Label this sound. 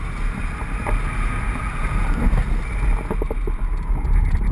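wind and water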